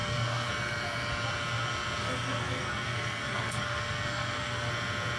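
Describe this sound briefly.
Small battery-powered desktop vacuum sweeper running with a steady electric hum.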